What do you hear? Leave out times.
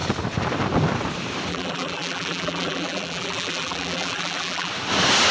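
Heavy storm.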